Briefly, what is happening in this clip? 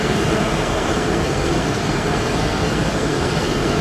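Class 156 diesel multiple unit running slowly away over junction pointwork, a steady train rumble and engine drone without distinct knocks.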